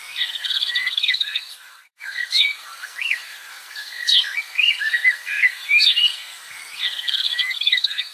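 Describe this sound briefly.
Birdsong of chirps, quick upward whistles and short trills.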